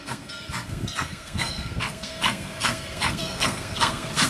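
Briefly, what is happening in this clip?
Norfolk & Western 611 steam locomotive's whistle blowing for a grade crossing in three long blasts of a steady chord, with two brief gaps. After the whistle stops, the locomotive's exhaust beats come in a quickening, louder rhythm as it works past.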